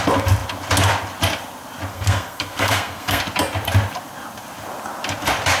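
Lotus Elise gear lever on an Inokinetic ShiftR111 shifter with upgraded shift cables, moved by hand from gear to gear: a run of irregular clicks and clunks as the lever goes into each gate, with a short pause about two-thirds of the way in.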